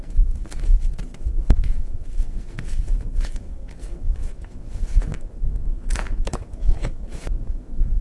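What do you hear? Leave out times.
Paper and a sticker being handled at close range: scattered small clicks, rustles and crinkles.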